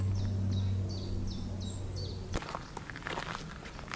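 A bird sings a run of about seven short, falling, high notes over a steady low hum. About two and a half seconds in, the sound cuts abruptly to footsteps crunching on a gravel path.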